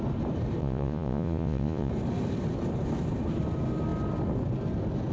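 Steady low rumble of a moving vehicle, with wind noise on the microphone.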